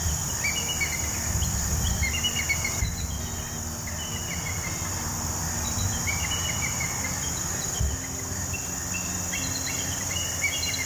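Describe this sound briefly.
Steady high-pitched drone of insects with short chirping bird calls over low wind rumble on the microphone.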